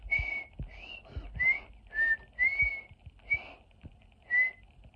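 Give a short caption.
A person whistling a quick string of short, breathy notes that slide up or down in pitch, with no steady tune.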